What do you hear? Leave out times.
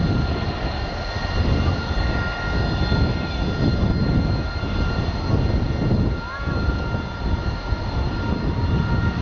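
Jet engines of an RAF Voyager tanker and a Saab JAS 39C Gripen fighter flying past in formation.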